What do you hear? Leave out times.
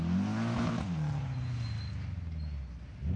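Rally car engine driven hard.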